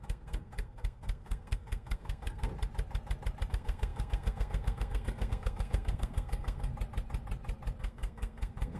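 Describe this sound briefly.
Tractor diesel engine running with an even, fast chugging beat.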